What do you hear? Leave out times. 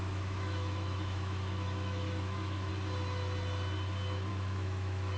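Bobcat MT100 mini skid steer's engine running steadily, with a constant low hum and fainter on-and-off whining tones above it.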